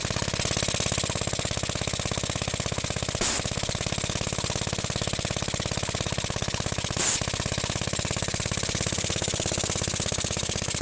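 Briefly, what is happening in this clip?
Briggs & Stratton WMB single-cylinder washing-machine engine running steadily, driving an air pump.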